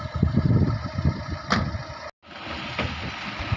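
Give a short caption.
Maruti Suzuki Zen hatchback's engine running as the car moves off on a dirt road.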